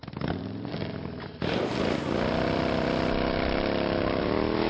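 An engine running and slowly rising in pitch over a steady rush of road and wind noise, getting louder about one and a half seconds in.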